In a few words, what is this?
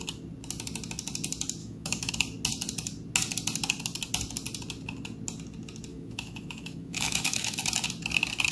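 keyboard switches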